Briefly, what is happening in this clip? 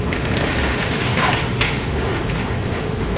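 Clear plastic oven bag rustling and crinkling as it is lifted and handled, with wet sounds from the seafood boil in butter sauce inside.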